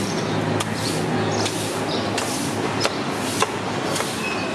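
Street-stall background noise: a steady hubbub with a low hum, broken by scattered sharp clicks and taps.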